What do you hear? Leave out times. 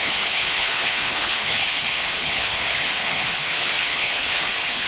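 Steam locomotive letting off steam in a steady, continuous high-pitched hiss, with no exhaust beats.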